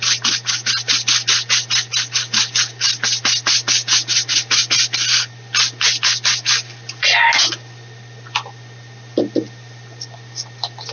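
Paintbrush brushing wet fluid acrylic paint back and forth on the painting surface, blending the colour in soft, quick strokes, about four a second, that stop about six and a half seconds in.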